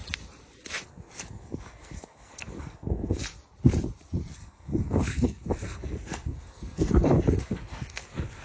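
A goat hide being cut and peeled back from the carcass with a knife: irregular rustling and scraping of hair and skin with dull thumps as the hide is pulled, loudest about midway and again near the end.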